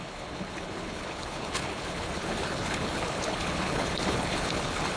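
Rain falling, fading in from near silence and growing steadily louder, with scattered drips ticking; one sharper drip about four seconds in.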